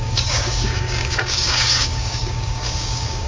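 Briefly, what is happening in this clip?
Pages of a paperback coloring book being turned and smoothed by hand: several short papery swishes and rustles over a steady low hum.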